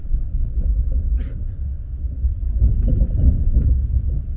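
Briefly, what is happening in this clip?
Alfa Pendular electric tilting train running at speed, heard from inside the passenger car as a steady deep rumble that swells and eases, with indistinct voices in the background.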